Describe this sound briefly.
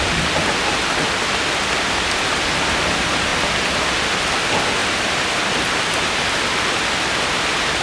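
Steady heavy rain.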